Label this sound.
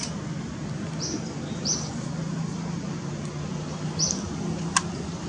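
bird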